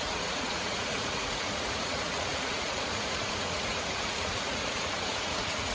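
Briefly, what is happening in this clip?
Small waterfall of a stream pouring over rocks into a pool: a steady, even rush of falling and splashing water.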